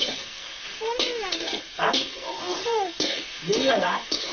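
Metal spatula scraping and stirring koinar flowers and onions frying in an aluminium kadhai, with sharp strokes about once a second over a steady sizzle.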